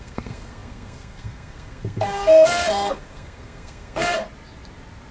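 Epson thermal receipt printer printing a screenshot: a pitched whir of its paper feed for about a second, starting about two seconds in, then a second, shorter burst about a second later.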